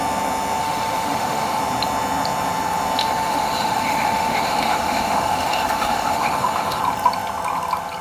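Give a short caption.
JUlaVIE cold press juicer running with a steady hum as it presses the fruit, while juice trickles and drips from its spout into a glass.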